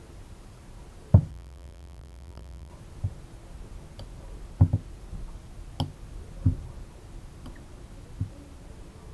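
Soft knocks and small clicks, about half a dozen spread out, from a plastic squeeze bottle of acrylic paint being pressed down onto paper to dot out blobs of paint. The loudest knock comes about a second in.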